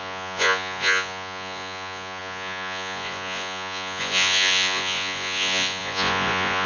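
An axe chopping into a fallen log: two sharp knocks about half a second in, then a rougher burst of strikes around four and a half seconds in.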